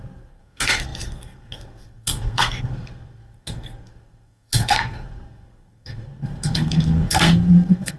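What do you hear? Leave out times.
Scissors snipping a dry-cell battery's zinc casing into small pieces.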